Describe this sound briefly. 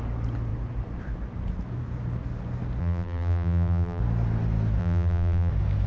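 Street traffic with a vehicle engine running close by, a steady low hum.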